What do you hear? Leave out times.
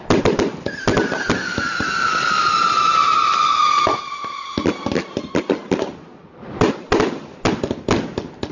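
A 168-shot firework cake firing a rapid, continuous barrage of launches and aerial bursts, shot after shot.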